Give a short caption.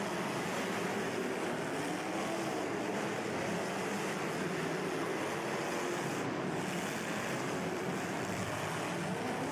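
Several demolition derby cars' engines running and revving together, many pitches rising and falling over one another in a loud, steady din.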